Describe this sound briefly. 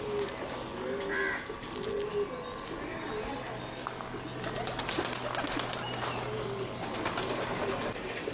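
Pigeons in an aviary cooing in short low calls.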